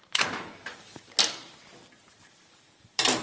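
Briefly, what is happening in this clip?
Scattered clicks and knocks as a small portable TV's metal chassis and a screwdriver are handled on a stainless-steel workbench.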